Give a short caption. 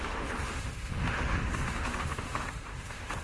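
Mountain bike riding down a dirt trail: tyres rolling on loose dirt with the bike rattling over bumps, a few sharp knocks, and wind rushing over the camera microphone.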